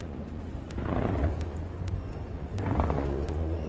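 Distant aerial fireworks going off: two rumbling booms about a second and three seconds in, with scattered sharp crackles over a steady low rumble.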